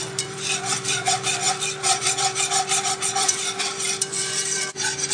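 Wire whisk scraping rhythmically around a pan of thickening milk-and-flour gravy, with a short break about four and a half seconds in.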